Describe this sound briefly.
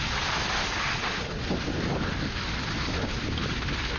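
Wind buffeting the microphone of a skier's camera, a steady rumble, over the continuous hiss and scrape of skis running on packed snow.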